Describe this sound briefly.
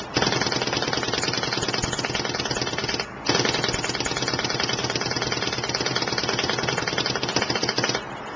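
Proto Matrix PM8 paintball marker firing long rapid strings in uncapped PSP ramping mode, the shots coming too fast to count.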